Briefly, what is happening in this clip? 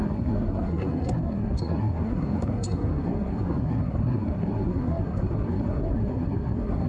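Steady cabin noise of an Airbus A350-1000 airliner in flight: an even, low rumble.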